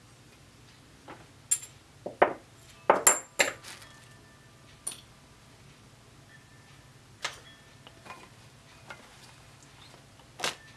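Glazed ceramic fountain lid and bowl clinking and knocking as they are handled: a quick run of clinks about one to three seconds in, some ringing briefly, then scattered single knocks.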